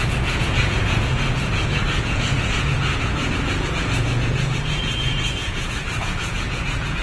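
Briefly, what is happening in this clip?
Hand wet-sanding of a bus's painted body panel with a sanding pad: a steady rasping rub of quick, repeated strokes, with a low hum underneath.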